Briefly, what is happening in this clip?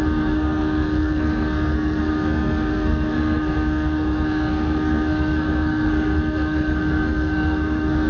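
Steady in-flight drone of an Airbus A320-211 with its CFM56-5A1 turbofan engines and airflow, heard inside the cabin at a window seat beside the engine. A low rumble carries several steady humming tones throughout.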